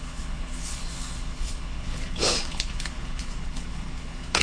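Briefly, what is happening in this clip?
Small clear plastic parts bag crinkling and rustling in the hands, with irregular sharp clicks of small parts being handled.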